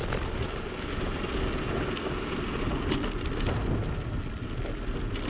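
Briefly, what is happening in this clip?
Wind rumbling on the microphone as a bicycle rolls along block paving, with the steady rolling noise of its tyres.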